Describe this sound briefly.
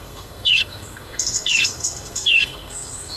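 Eurasian jay nestlings begging at the nest.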